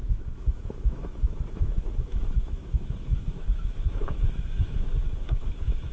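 Mountain bike rolling along a rough dirt singletrack: an irregular low thumping rumble from the tyres and bike on the bumpy ground, with a couple of faint clicks.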